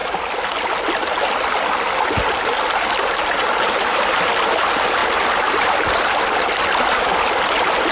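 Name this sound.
running water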